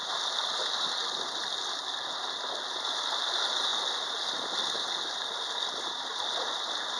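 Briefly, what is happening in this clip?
Yamaha VMAX SHO 90 hp outboard running with the boat under way.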